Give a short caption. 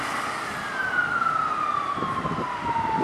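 Emergency vehicle siren wailing, each cycle rising quickly and falling slowly, over steady road traffic on a wet road.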